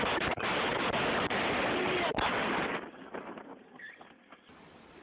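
Loud, steady rushing of wind over the microphone of a camera moving along with a scooter, with a few brief dropouts. It cuts off abruptly about two and a half seconds in, leaving faint background noise.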